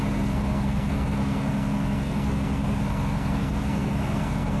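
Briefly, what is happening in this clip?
A British Rail Class 150 Sprinter diesel multiple unit heard from inside while under way. Its underfloor Cummins diesel engine holds a steady low drone over the rumble of wheels on track.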